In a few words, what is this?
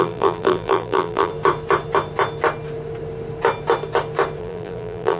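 mallet and chisel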